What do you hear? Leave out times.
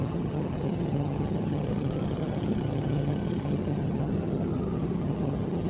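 Steady running noise of a 2021 New Flyer XDE40 Xcelsior hybrid bus.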